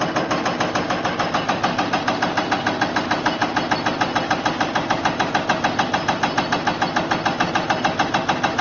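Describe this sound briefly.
JCB 2180HD hydraulic breaker on a JCB NXT 215LC tracked excavator hammering rock in a fast, steady rhythm of blows, with the excavator's engine running.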